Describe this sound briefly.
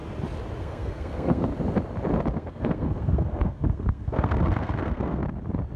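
Wind buffeting the microphone of a camera on a moving vehicle, over road and traffic noise; the rumble swells and fades in uneven gusts.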